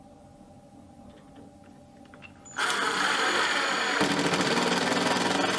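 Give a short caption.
Cordless impact driver driving a screw through a steel strap hinge into cedar.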